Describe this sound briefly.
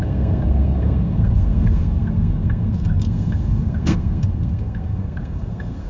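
Car cabin.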